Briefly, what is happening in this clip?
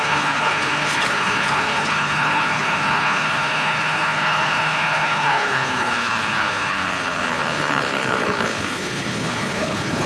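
Electric centrifugal juicer motor running with a steady whine.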